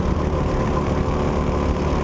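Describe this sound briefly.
Go-kart's small engine running hard on a lap, its pitch dipping and climbing again several times as the kart slows for corners and accelerates out of them.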